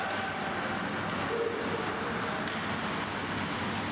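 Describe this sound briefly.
Steady rushing background noise in an indoor ice rink during hockey play, with a few sharp clacks of sticks and puck scattered through it.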